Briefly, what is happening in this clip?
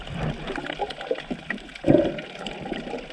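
Sea water heard underwater: a steady wash of noise with scattered faint clicks and crackles, and a few dull thumps.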